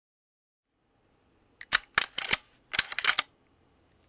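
Sharp metallic clicks and clacks in two quick bursts, about a second apart, as a lever-action rifle's lever is worked twice to cycle the action.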